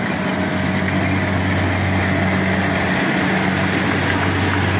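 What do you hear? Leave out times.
Kubota DC-70 Pro combine harvester running while it cuts and threshes rice: a steady low engine hum under a broad mechanical noise.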